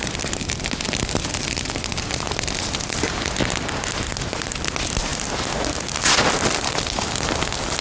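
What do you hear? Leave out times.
Small wood campfire crackling, with a steady hiss and irregular sharp pops, a few louder than the rest.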